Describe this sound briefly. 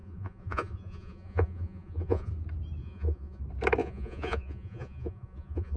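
Scattered sharp clicks and light knocks from hands handling the plastic wiring connector, hose and bagged replacement part of an outboard's idle air control valve.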